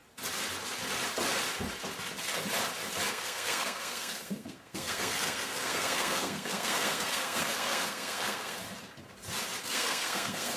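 Crumpled packing paper rustling and crackling as it is pressed into the top of a cardboard carton, with two short pauses.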